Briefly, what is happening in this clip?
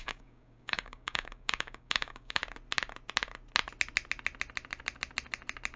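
Typing on a mechanical keyboard fitted with doubleshot PBT keycaps.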